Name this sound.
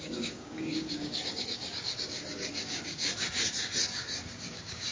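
colour pencil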